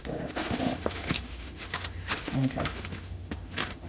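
Dry, brittle tamarind pod shell crackling and its fibrous strings tearing as fingers peel the pod, a scatter of small irregular crackles and clicks. A brief voiced hum comes about half a second in.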